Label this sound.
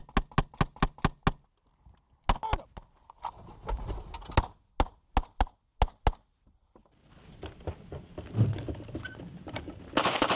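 handgun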